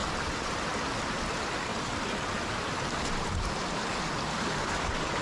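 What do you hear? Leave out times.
Small woodland creek babbling over rocks, a steady rush of running water, with a couple of sharp clicks.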